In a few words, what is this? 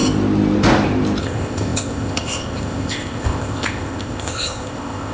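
cutlery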